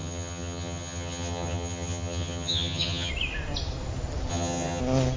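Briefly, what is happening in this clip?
Nature ambience: a steady high insect drone.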